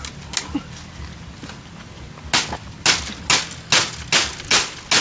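A knife chopping into grass and roots on the ground: seven sharp strikes, about two a second, starting a little before halfway, after a single click about half a second in.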